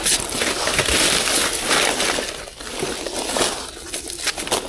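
Leaf litter and forest undergrowth rustling and crinkling as gloved hands pick small mushrooms from the ground, in irregular short crackles that ease off a little past the middle.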